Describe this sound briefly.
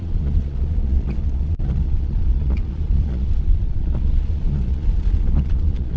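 Ford EcoSport driving on wet roads in the rain: a steady low rumble of road and engine noise, with many short knocks and taps scattered throughout.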